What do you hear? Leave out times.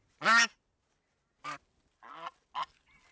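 Animal calls: a dense flurry of short, sharp calls.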